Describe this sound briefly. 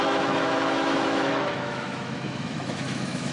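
Canadian National diesel freight train approaching: a low, uneven rumble with scattered thumps grows louder.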